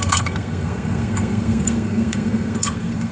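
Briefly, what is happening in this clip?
Metal clinking, scraping and handling noise as an engine's oil pickup tube and screen is fitted against the block and its flange bolts are started.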